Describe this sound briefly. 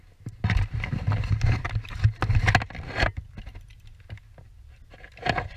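Metal climbing hardware on a rope access harness (carabiners, descender and rigging) clinking and jangling as the worker moves on the rope.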